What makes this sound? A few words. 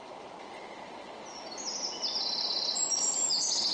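wren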